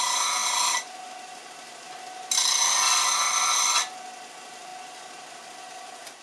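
Disc sander grinding a small steel part held in locking pliers against its abrasive disc, in two passes of about a second and a half each, grinding down the screw threads that stick through a 1/8 inch steel mount. Between the passes and after them the sander runs on its own with a lower, steady hum.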